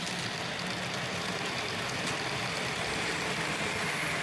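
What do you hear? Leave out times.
N gauge model train running along the layout track toward the microphone: a rolling, rattling noise from wheels and motor that grows steadily louder.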